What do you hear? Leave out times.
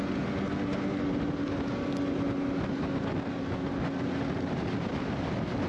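Snowmobile engine running steadily at speed.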